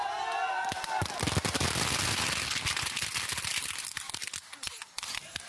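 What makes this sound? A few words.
firecrackers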